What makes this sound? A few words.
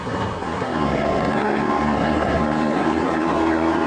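engine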